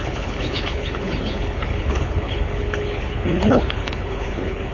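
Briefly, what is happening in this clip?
Puppies play-fighting on a wooden deck.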